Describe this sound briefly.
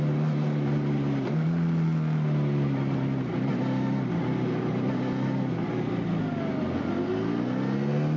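Benelli 302R's 300 cc parallel-twin engine heard through its exhaust while riding, the revs rising and falling with the throttle. Several climbs end in a sudden drop at a gear change, and there are long spells of slowly falling revs as the bike rolls off the throttle.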